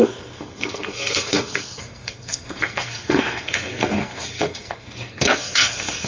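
Scattered light clicks and taps of small toy parts and a glue gun being handled and set down on a tabletop, with a few faint bits of voice.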